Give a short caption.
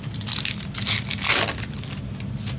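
Trading-card pack wrappers crinkling and tearing as packs are opened, in a few short bursts.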